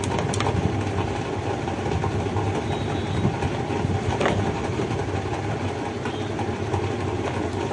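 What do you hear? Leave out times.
Steady mechanical background hum, with a few faint sharp clicks of pliers working at the wires.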